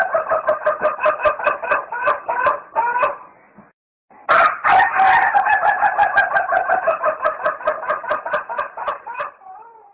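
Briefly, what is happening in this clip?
Chickens calling.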